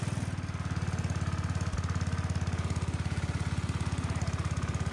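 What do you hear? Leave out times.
1969 Sears SS12 garden tractor's single-cylinder engine running steadily while the tractor drives.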